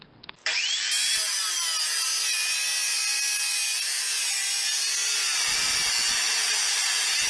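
Power chop saw cutting through a metal bracket, sparks flying. A loud, steady, high-pitched grinding whine with wavering tones starts suddenly about half a second in. The blade is struggling to get through the flat part of the bracket.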